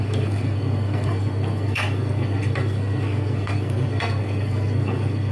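Chopsticks clicking against a ceramic plate while mixing marinated chicken liver: a few sharp, separate clicks, the loudest about one and a half seconds in, over a steady low hum.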